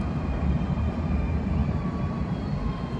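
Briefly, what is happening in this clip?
Alstom Citadis 305 tram passing close by.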